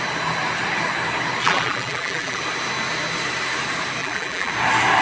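CNC vertical machining centre running its program: a steady machine whir with faint high steady tones. There is a brief clack about one and a half seconds in, and the noise grows louder about four and a half seconds in.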